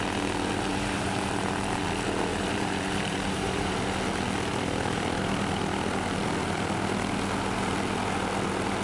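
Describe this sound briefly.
MD 500 helicopter hovering close by: steady rotor and turboshaft engine sound holding at one level, with no change in pitch or power.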